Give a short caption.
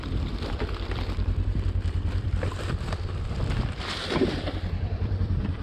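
Polaris Ranger XP side-by-side's engine running steadily, with irregular bursts of crunching and rustling from walking in snow around it.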